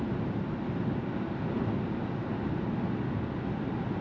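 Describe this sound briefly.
Steady vehicle rumble, holding an even level throughout without rising or falling.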